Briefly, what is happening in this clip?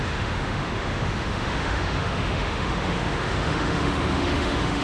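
Outdoor market ambience: a steady rumble of road traffic with scattered faint voices.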